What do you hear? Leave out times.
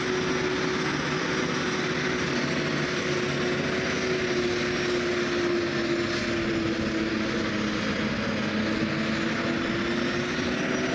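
A Claas self-propelled forage harvester and a Case IH tractor hauling a silage trailer, both running steadily while maize is chopped and blown into the trailer. The sound is a continuous machinery drone with a thin high whine, its engine pitch drifting slowly up and down.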